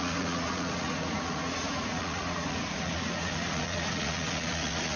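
Steady outdoor background noise with a low droning hum, growing a little louder near the end.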